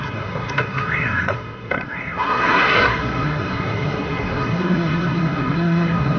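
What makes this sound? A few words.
vehicle horn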